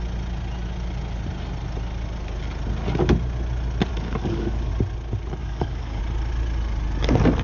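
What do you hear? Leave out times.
Jeep engine running steadily at low speed while crawling a 4x4 trail, with a handful of brief sharp knocks now and then.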